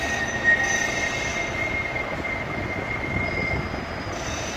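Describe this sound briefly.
Tram wheels squealing on a curved track.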